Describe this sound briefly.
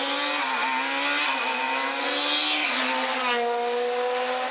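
Ford Fiesta S2000 rally car's high-revving, naturally aspirated 2.0-litre four-cylinder engine driven flat out. The revs climb and drop abruptly at each gear change, and the pitch falls steeply as the car passes close by.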